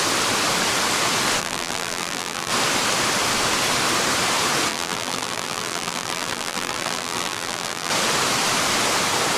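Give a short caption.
Waterfalls rushing: steady falling water with no other sound.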